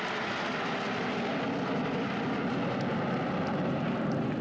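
Turbojet engines of a formation of Aermacchi MB-339 PAN jets flying over, a loud, steady rushing noise that turns deeper from about halfway through.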